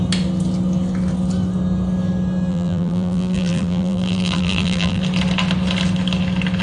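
Floured chicken going into hot oil in a small saucepan, the oil starting to sizzle and crackle from about three and a half seconds in, over a steady low hum.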